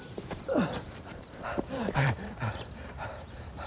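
Several short grunts and squeals falling in pitch, from the costumed piggy-bank character being tackled and wrestled to the grass, with soft thuds of the scuffle.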